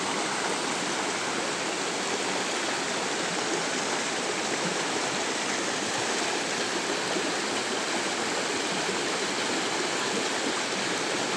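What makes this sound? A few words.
stream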